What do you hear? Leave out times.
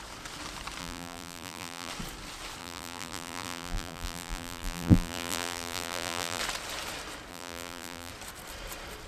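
Hand digging and planting: a spade scraping and soil being tipped and handled.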